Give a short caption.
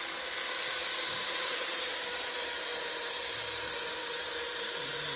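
Handheld electric wall-plastering float running steadily as its rotating disc smooths cement render: a steady motor whine over a strong hiss.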